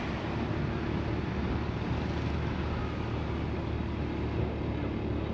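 Steady engine and road noise of a moving motorized two-wheeler.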